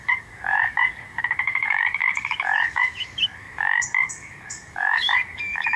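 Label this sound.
frog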